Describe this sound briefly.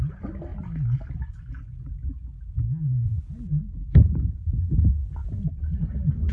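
Muffled underwater sound picked up by a submerged phone microphone: a steady low rumble of moving water.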